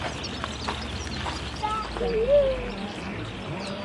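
Outdoor garden ambience: small birds chirping in short scattered calls over a murmur of distant voices, with one louder wavering sound about halfway through.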